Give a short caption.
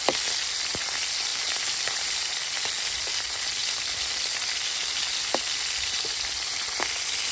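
Fish pieces shallow-frying in hot oil in a frying pan, a steady sizzle, with light taps and scrapes of metal and wooden spatulas as the pieces are turned.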